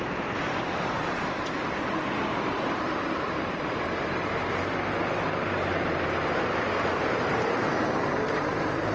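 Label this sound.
fire engine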